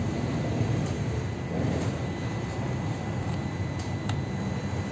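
Steady low background rumble, with two light metallic clicks about four seconds in as the shift mechanism parts of an opened manual gearbox are handled.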